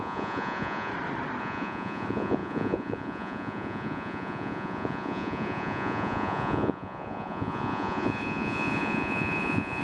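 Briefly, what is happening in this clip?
Freight train of boxcars rolling across a steel truss bridge: a steady rumble with repeated clacking of wheels over rail joints.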